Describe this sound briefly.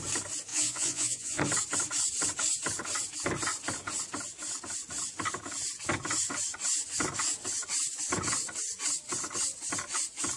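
Hand wire brush scrubbed back and forth along a charred wooden beam, scraping off the loose burnt char after shou sugi ban (yakisugi) burning.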